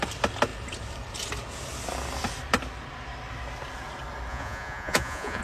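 Steady low hum inside a parked car's cabin, with a few sharp clicks and handling knocks, two of them close together near the end.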